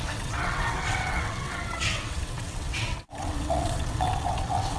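Chickens clucking and calling in the background over the low steady noise of a pot boiling on the stove. The sound drops out abruptly for a moment about three seconds in, then a run of short clucks follows.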